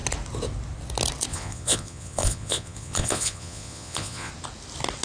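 Pocket knife blade cutting a notch into a peeled wooden stick while whittling a spoon: a string of short, irregular cuts and cracks, the loudest about two seconds in.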